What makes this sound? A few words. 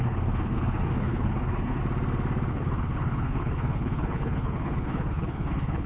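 lawn tractor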